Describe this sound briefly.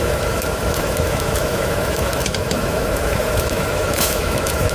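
Pot of ramen broth boiling hard, with steady bubbling and sizzling and a fire crackling under it. Metal tongs stir the noodles.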